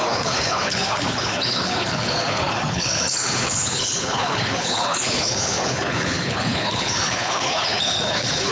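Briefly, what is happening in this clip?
A basketball being dribbled and bounced on a wooden gym floor, with indistinct voices of players and onlookers echoing in a large sports hall.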